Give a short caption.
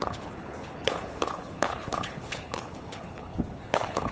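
Paddleball rally: a string of sharp smacks as the small rubber ball is struck by paddles and bounces off the wall and concrete court, with scuffing running footsteps in between.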